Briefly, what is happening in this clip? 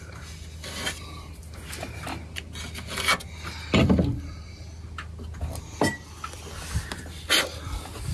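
Hand work on a piece of timber: scraping and rubbing on wood, broken by four sharp knocks.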